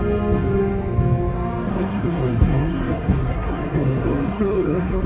Place des Armes, Luxemburg - orchestra playing
walking away from Places des Armes, to escape The Sound of Silence...
(Olympus LS5, Primo EM172)